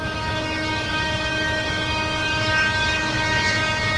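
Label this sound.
locomotive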